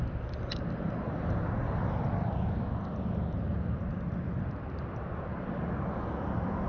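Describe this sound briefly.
Wind buffeting the action camera's microphone: a steady low rumble that swells and eases with the gusts.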